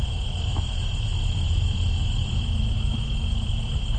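Crickets trilling in a steady, unbroken high note, with a fainter, faster-pulsing insect call higher up, over a low rumble.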